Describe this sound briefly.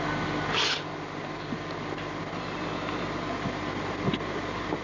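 Indistinct voices buried under a loud, steady hum and hiss from an old video recording's sound track, with a few short bursts of noise.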